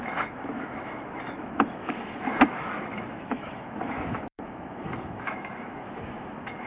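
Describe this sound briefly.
Sewer inspection camera's push cable being fed down the line by hand, with irregular clicks, knocks and short squeaks as the rod and camera head advance through the pipe.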